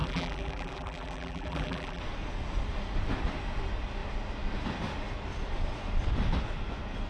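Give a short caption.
Triple Crown RoadRailer trailer cars rolling past on their rail bogies.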